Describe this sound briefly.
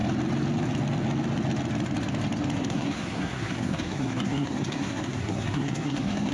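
Packard 4M-2500 42-litre V12, an ex-WWII PT-boat engine in the Packard-Bentley 'Mavis' racing car, running steadily at low revs through open exhaust stubs. It is loud.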